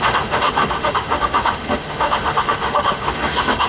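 Edge of an Engelhard silver bar scraping the latex coating off a scratch-off lottery ticket in quick back-and-forth strokes, a soft rhythmic scratching at several strokes a second.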